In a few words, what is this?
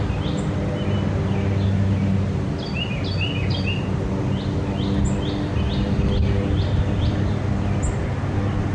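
bird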